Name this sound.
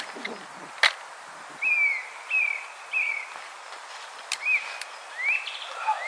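bird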